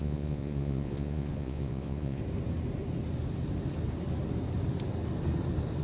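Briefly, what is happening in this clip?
Steady low rumble of a car driving on a wet motorway, heard inside the cabin.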